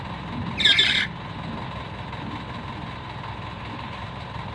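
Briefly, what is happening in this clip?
Black-capped lory giving three short, harsh screeches.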